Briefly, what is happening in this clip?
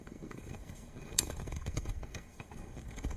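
Scattered clicks, taps and scrapes of small hand tools working on the plastic housing and rusty brush holders of a Bosch PBS 75 belt sander.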